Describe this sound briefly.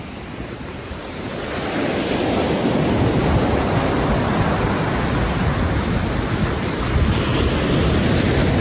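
Ocean surf breaking and washing up the sand.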